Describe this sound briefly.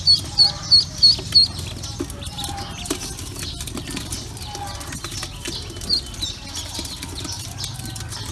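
A group of Pekin ducklings peeping.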